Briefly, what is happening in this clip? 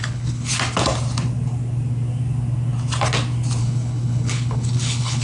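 Oracle cards being drawn from a deck in the hands and laid onto a table: four short card snaps and slides.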